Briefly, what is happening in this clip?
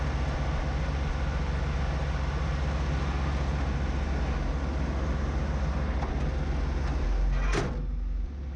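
Bobcat 463 skid steer's diesel engine idling steadily, heard close from the cab.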